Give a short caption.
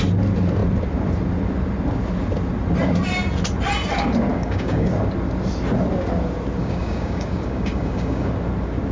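Steady running rumble of a Kintetsu 50000 series Shimakaze electric limited express, heard inside the front observation car.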